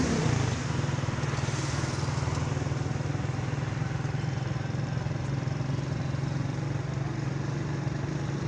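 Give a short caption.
Steady drone of vehicle engines in road traffic.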